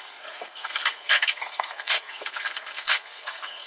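Sharp knocks of 9 mm plywood rack panels being handled and set in place: light clicks and taps about a second in, then two loud knocks about two and three seconds in.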